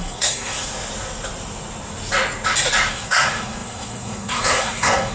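A ladle scraping and knocking in a pan as duck pieces in soy sauce are stirred: a few separate short scrapes spread over several seconds.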